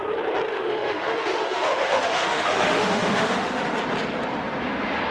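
F-16 Fighting Falcon jet flying a demonstration pass in afterburner, its roar building to its loudest about two to four seconds in, with some crackle, then easing off.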